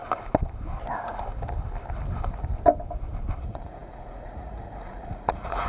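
Wind buffeting the microphone, with scattered clicks and knocks from handling a baitcasting rod and reel.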